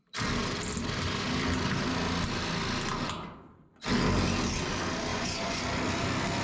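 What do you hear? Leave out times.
Cordless power metal shears cutting a ribbed steel roofing panel.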